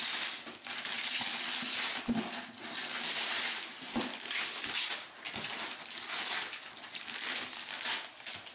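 Wrapping paper being torn and ripped off a large cardboard gift box in a run of rasping rips, with two dull knocks against the box in the first half.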